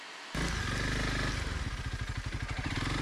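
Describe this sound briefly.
Honda CRF300 Rally's single-cylinder engine working hard as the bike is ridden over a rough, rocky trail, the revs rising and falling continually.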